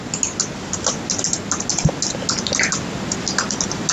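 Computer keyboard being typed on, a quick irregular run of key clicks that starts about a third of a second in, with one heavier thump about halfway through.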